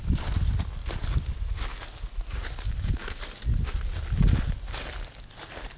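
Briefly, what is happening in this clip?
Irregular footsteps on gravel, with a steady low rumble on the microphone.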